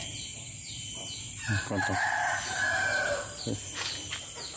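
A rooster crowing once, one long call starting a little under two seconds in and lasting about a second and a half. A few low thumps come around it, and a faint high chirp repeats steadily in the background.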